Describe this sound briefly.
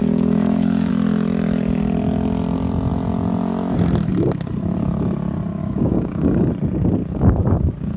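Go-kart engine running at a steady, high speed as the kart laps a circle on a wet skid pad.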